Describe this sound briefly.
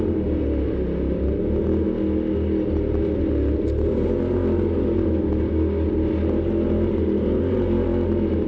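Side-by-side UTV engine running under load, its revs rising and falling as the throttle is worked.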